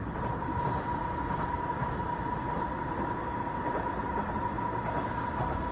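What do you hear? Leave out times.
Running noise of a diesel railcar heard from inside the car: a steady rumble of wheels on rail and engine, with a constant high hum.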